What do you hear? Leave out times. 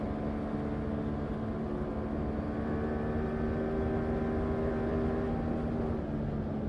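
Ducati Multistrada V4 Rally's 1158 cc V4 engine under hard acceleration at high speed.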